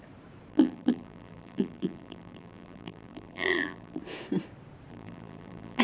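A few short, scattered bursts of a person's voice with quiet gaps between them, about eight in all, the loudest and longest near the end.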